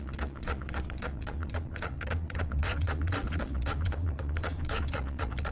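Cockatiel bathing in a steel water bowl, splashing with its wings: a rapid, irregular patter of water splashes and droplets.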